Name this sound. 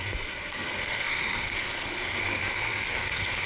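river rapids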